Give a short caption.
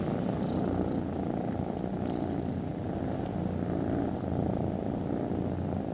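Kittens purring very loudly close to the microphone, a steady low rumble that never lets up.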